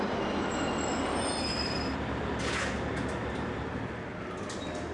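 Train moving along a station platform, with thin high-pitched squeals over the first two seconds and a short hiss about two and a half seconds in, the running noise then easing off.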